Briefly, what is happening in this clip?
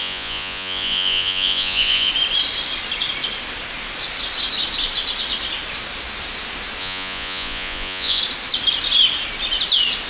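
Small birds chirping and trilling, many short high calls scattered throughout over a faint background hiss.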